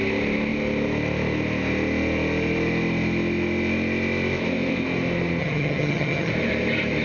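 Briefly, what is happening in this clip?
Bandolero race car's small single-cylinder engine running at racing speed, heard from inside the cockpit, its pitch rising and falling over and over as the car works through the laps, with wind rushing past.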